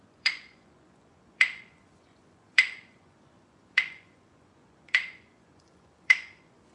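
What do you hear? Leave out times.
Pair of wooden rhythm sticks struck together to keep a steady beat.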